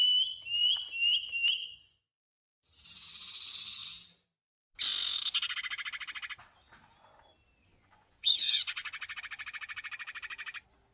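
Female common iora (sirpu) calls played as a bird-trapping lure: four short rising whistled notes, a hissing note, then two rapid rattling trills.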